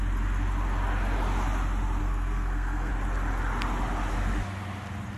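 Car engine running at low speed with a deep rumble and road noise, as the car rolls slowly. About three-quarters of the way through, the deepest part of the rumble drops away abruptly and the sound becomes lighter.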